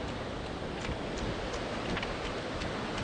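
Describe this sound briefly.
Ocean surf breaking and washing, heard through steady wind buffeting on the GoPro's microphone.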